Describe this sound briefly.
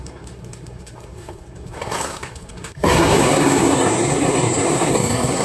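Chopped garlic dropped into hot oil in a stainless steel saucepan.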